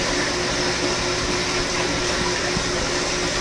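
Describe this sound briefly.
Steady water circulation and equipment hum from a reef aquarium's pumps and filtration: an even hiss with a constant low hum.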